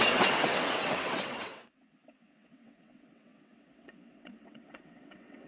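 Narrow-gauge wooden passenger carriages rolling past with a steady clatter of wheels on rail, cut off abruptly about one and a half seconds in. Then only faint scattered clicks from the rails, growing slowly louder toward the end as a train approaches along the track.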